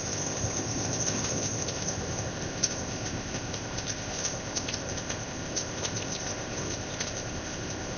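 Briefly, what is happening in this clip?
Gas stove burner hissing steadily under a frying pan.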